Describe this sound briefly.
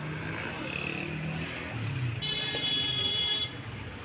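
Street traffic running in the background.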